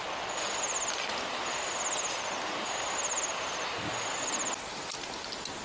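An insect chirping in high, pulsed trills, each under a second long and repeated about once a second, over a faint steady hiss. The chirping stops about three-quarters of the way through, and a single sharp click follows.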